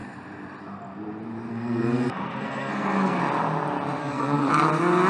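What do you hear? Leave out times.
Rally cars' engines revving hard one after another, the pitch climbing and dropping with throttle and gear changes.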